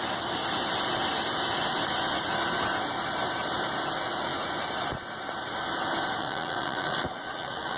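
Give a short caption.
Metal lathe running steadily while a boring bar cuts inside a spinning brass .280 Ackley Improved rifle case, boring it to an even wall thickness. A few sharp clicks sound over the hum.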